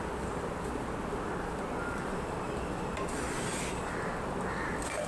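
A chapati on an iron tava over a wood fire, with a steady low hiss. Near the end a brief scrape and a few clicks sound as a spatula slides under the chapati to lift it off the pan.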